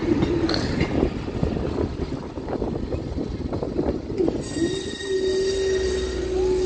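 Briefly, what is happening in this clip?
A Class 158 diesel multiple unit passes over the level crossing and pulls away: diesel engine noise and wheels on the rails.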